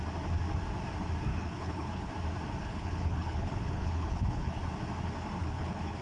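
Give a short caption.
Steady low background hum under faint noise.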